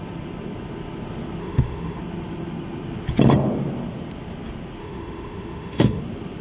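Three knocks of metal turbine parts being handled, the loudest about halfway with a short ringing tail, over a steady low workshop hum.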